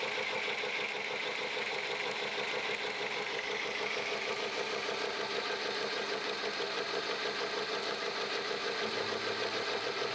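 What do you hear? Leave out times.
Mamod SL1 live-steam locomotive running fast with its wheels spinning free, its cylinders exhausting steam in a rapid, steady beat alongside the clatter of the motion. The upgraded reverser block is still leaking.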